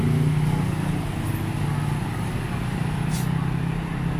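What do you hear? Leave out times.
Small engines of motor vehicles passing close along a narrow street, a three-wheeled auto-rickshaw (bajaj) and motorbikes among them.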